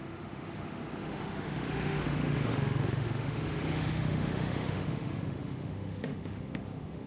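A motor vehicle passing close by: its engine hum and road noise swell to their loudest about two and a half seconds in, then fade away.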